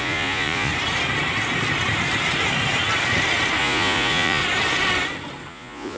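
Tracked rescue robot's electric drive motors and tracks running steadily, dying away about four and a half seconds in.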